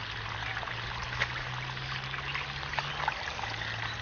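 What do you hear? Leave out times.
Irrigation water pouring from a plastic pipe onto a flooded field, a steady rushing and splashing.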